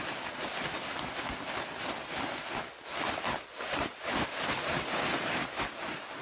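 A large fabric sheet rustling and crackling as it is shaken out and folded by hand, with many sharp crinkles; the rustling dies away near the end.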